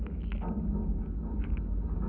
Faidherbe Bridge, Saint Louis, Senegal - Contact Mics on Faidherbe Bridge
Stereo contact mics on hand-railing of Faidherbe Bridge in Saint-Louis, Senegal. Contact mics by Jez Riley French, recorded with Zoom H4 recorder.